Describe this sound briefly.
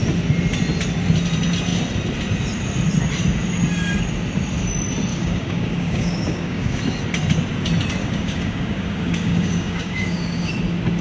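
Double-deck commuter train rolling slowly past and away: a steady low rumble and hum from the wheels and running gear, with short high-pitched wheel squeals here and there, fading gradually.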